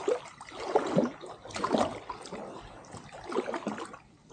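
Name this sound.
kayak paddle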